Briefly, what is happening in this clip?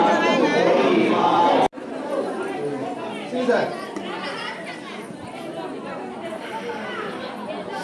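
Crowd chatter, many people talking at once.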